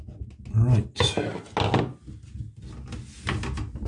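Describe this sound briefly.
Bath side panel being worked loose and pulled away from the bath, its dowels just sawn through: a run of irregular knocks, thunks and scraping as it shifts against the bath and floor.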